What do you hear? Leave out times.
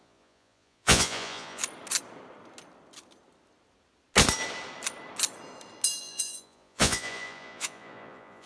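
Steyr Mannlicher M95/30 straight-pull carbine in 8x56mmR: handling and loading clicks.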